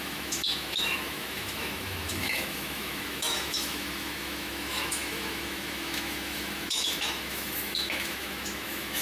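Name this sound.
deep frying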